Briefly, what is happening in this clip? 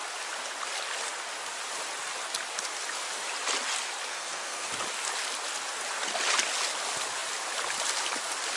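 Flowing river water: a steady rushing hiss with many small splashes and trickles through it.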